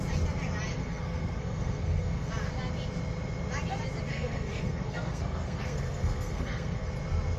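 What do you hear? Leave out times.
Inside a moving tour bus: the steady low rumble of the engine and road.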